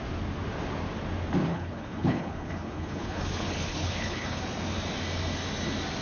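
Steady low rumble and hiss of market background noise, with two sharp knocks a little under a second apart about one and a half seconds in as a large fish on a plastic tray is handled.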